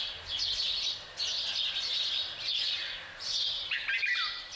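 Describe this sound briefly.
Dawn chorus of many small birds chirping densely and without a break.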